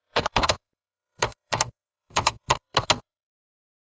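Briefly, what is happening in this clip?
Sharp clicks in quick, irregular clusters of two or three, like typing, with dead silence between the clusters.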